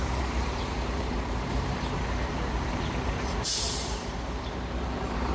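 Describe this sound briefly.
Diesel transit buses and traffic running as a steady low engine rumble.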